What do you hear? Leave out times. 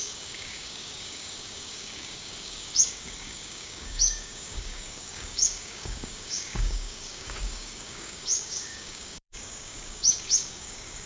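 Outdoor nature ambience.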